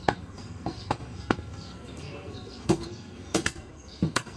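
Butcher's cleaver chopping goat meat on a wooden log chopping block: about ten sharp chops at an uneven pace, several in quick pairs.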